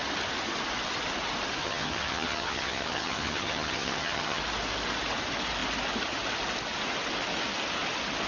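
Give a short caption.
Waterfall pouring and splashing down a wall of stone columns: a steady, even rush of falling water.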